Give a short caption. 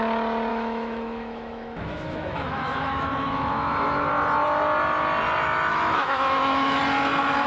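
The 3.5-litre twin-turbo V6 of a Toyota GR DKR Hilux rally-raid truck running loud at high, steady revs as it drives by. The engine note steps abruptly in pitch several times.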